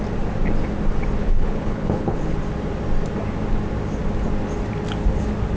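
A man sipping and swallowing beer from a glass, with a soft slurp at the start and a few faint small clicks, over a steady low electrical hum.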